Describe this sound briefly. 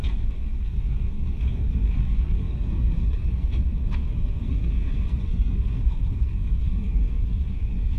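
Cabin noise of an Airbus A319 on landing.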